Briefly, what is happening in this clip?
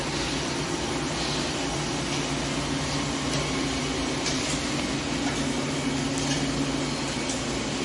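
Hankook PROTEC-9NC heavy CNC lathe running a turning cut on a steel shaft: a steady machine hum with scattered small ticks.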